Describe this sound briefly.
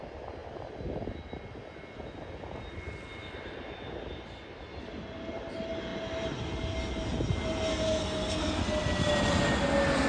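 Jet airliner's engines going past.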